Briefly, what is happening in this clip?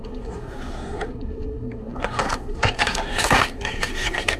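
Irregular light clicks and taps of carded Hot Wheels cars in plastic blister packs being handled and set down.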